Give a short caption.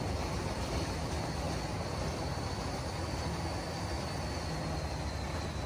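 Test Track ride vehicle running at high speed on the outdoor loop during the power test, with loud wind rush and heavy buffeting on the microphone.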